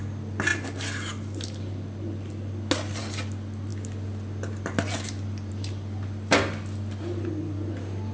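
Metal utensil clinking and scraping against a stainless steel mixing bowl as marinated chicken pieces are lifted out, about five sharp clinks, the loudest just after the start and about six and a half seconds in. A steady low hum runs underneath.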